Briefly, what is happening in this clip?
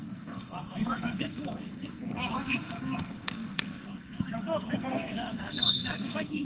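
Footballers' distant shouts and calls across a small outdoor pitch, with a few sharp thuds of the ball being kicked.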